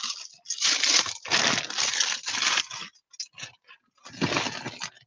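A clear plastic bag of Lego pieces crinkling in several bursts as it is handled and rummaged through, with short pauses, stopping shortly before the end.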